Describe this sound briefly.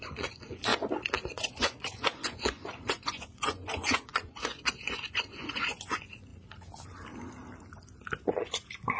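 Close-miked crunching and chewing of a green chili pepper, with many sharp crisp bites and wet mouth sounds.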